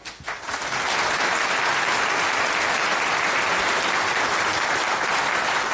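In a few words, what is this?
applause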